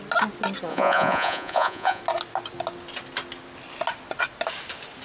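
Metal tongs clicking and scraping against a wire-mesh charcoal grill as slices of meat are picked up and turned over: a run of sharp, irregular clicks.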